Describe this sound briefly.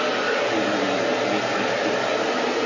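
Hair dryer switched on and blowing steadily.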